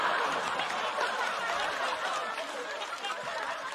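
Studio audience laughing after a punchline, loudest at the start and slowly dying away.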